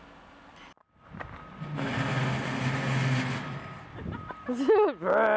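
A truck's engine run hard at steady high revs for about two seconds, with a loud hissing rush over it, then easing off. A steady high tone starts near the end.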